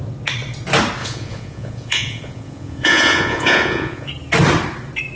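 Kitchen handling noises of food being loaded into a microwave oven: a few sharp clicks, a clatter about two and a half seconds in, a loud knock near the end as the door shuts, then a short beep.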